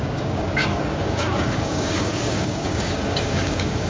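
Oyster omelette frying on a large flat black pan, with a few short scrapes and taps of a metal spatula on the pan. Under it runs a steady low rumble.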